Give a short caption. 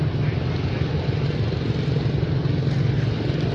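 Steady low rumble.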